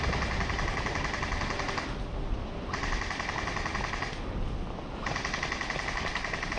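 Airsoft electric guns firing on full auto in three long bursts of rapid rattling shots: one of about two seconds, a shorter one, then a longer one of about three seconds near the end.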